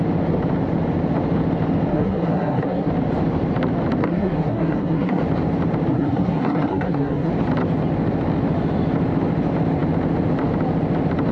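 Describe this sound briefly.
Interior of a KiHa 31 diesel railcar under way: the underfloor diesel engine running with a steady drone, mixed with the rumble of wheels on rail and occasional light clicks from the track.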